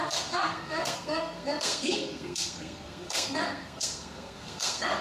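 Hand claps keeping the tala, one about every three-quarters of a second, with rhythm syllables recited between the claps as a Carnatic laya exercise.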